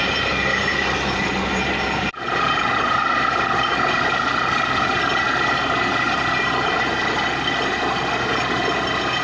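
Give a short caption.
Truck-mounted borewell drilling rig running steadily during drilling.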